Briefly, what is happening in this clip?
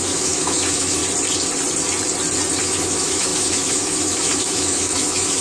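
Mullet pieces frying in hot oil in a wok: a steady sizzle with small crackles and pops.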